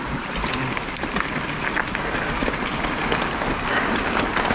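Mountain bike tyres rolling and crunching over a gravel and dirt trail, with scattered sharp clicks and rattles throughout.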